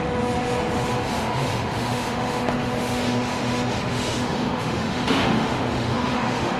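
A hand rubbing and smoothing over a leather hide in quick repeated brushing strokes, about two or three a second, with one louder stroke near the end. A steady factory hum runs underneath.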